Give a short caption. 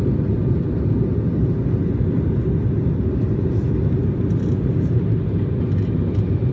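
Airliner cabin noise during the climb after take-off: jet engines and airflow making a steady deep roar, with a faint steady whine above it.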